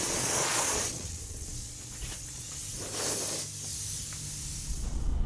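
Iwata HP-CS Eclipse airbrush spraying thinned black water-based paint: a hiss of air that rises and falls in strength several times as the trigger is worked, then cuts off suddenly near the end.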